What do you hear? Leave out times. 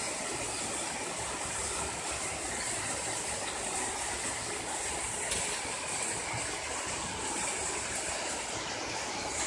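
Heavy rain pouring steadily onto a paved courtyard and splashing on the wet ground.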